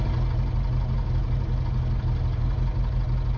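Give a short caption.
Open-topped Lotus Elise's engine running as it pulls away and drives slowly, heard from inside the car, with heavy low rumble. The sound is broken by three brief silences.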